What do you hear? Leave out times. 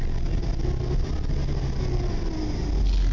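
Interior noise of a New Flyer D40LF diesel city bus under way: steady engine and drivetrain rumble with road noise, and a whine that glides up and down in pitch several times as the bus speeds up and slows.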